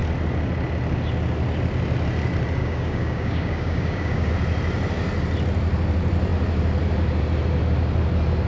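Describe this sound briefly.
Low, steady engine drone from a large container ship passing close by.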